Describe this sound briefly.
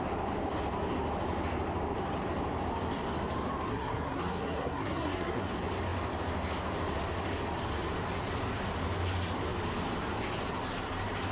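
Mine-train roller coaster running along its track with a steady rumble and rattle.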